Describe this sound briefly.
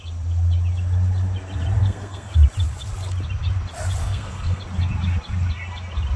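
Birds and insects chirping over a low, uneven rumble.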